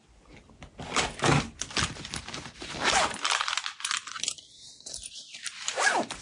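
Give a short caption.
Cardboard box and paper being handled: irregular tearing, crinkling and rustling of paper and cardboard as a paper wall calendar is taken out and unrolled, with a few short pauses.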